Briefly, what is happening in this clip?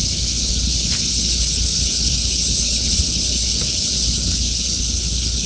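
Cicadas buzzing in a steady, unbroken high drone.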